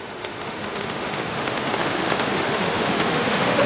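Rain falling, a steady hiss with many individual drops ticking sharply, growing louder.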